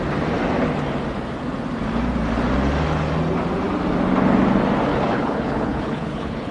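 An old sedan's engine running as the car turns off the street and pulls in slowly, getting louder about four and a half seconds in.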